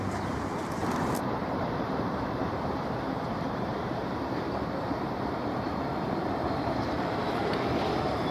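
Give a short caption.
Škoda 30T ForCity Plus trams running on a city street amid road traffic, a steady rumble and hiss.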